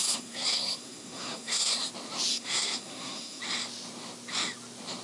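Sleeping newborn's breathing: a run of short, noisy little breaths, quick and loudest at first, then slower and softer.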